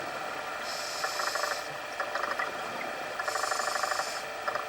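Scuba diver breathing underwater through a regulator. A hiss comes twice, each lasting about a second, and short runs of rapid bubbling crackle come in between and alongside.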